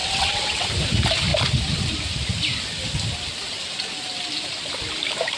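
Shallow muddy flood water trickling and sloshing, louder and lower for a couple of seconds about a second in.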